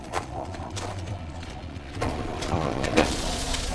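A low steady hum with a few scattered light knocks and clicks; the sharpest click comes about three seconds in.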